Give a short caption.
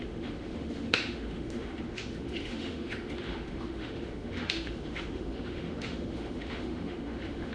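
Two people eating fried chicken legs: irregular wet chewing, smacking and tearing of the meat, over a steady low hum.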